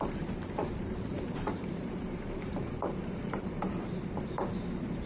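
Wet potato masala sizzling gently in a pan as a wooden spatula stirs and mashes it, with a steady hiss and about eight soft, irregular scrapes and squelches.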